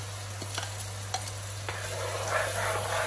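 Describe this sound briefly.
Blended onion sizzling in hot oil in a nonstick wok while a plastic spatula stirs it.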